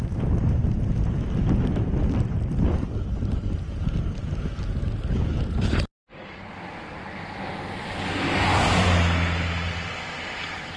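Wind buffeting the microphone of a camera mounted on a moving bicycle. After a sudden cut, a car passes on wet asphalt: its tyre hiss and spray swell to a peak with a low engine hum, then fade away.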